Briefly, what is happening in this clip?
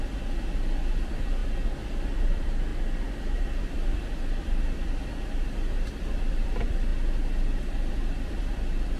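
Steady low rumble of a passenger van's engine running while parked.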